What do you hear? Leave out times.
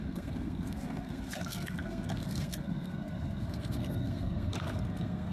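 Shallow river water sloshing and dripping as a stone is lifted out of it by hand, with a handful of sharp clicks of stones knocking against each other.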